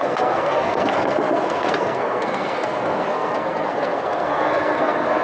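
Steady engine and road noise inside a truck's cab while driving, with a few sharp clicks and rattles in the first two seconds.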